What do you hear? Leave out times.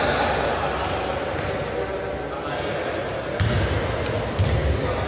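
A basketball bouncing on the indoor court floor.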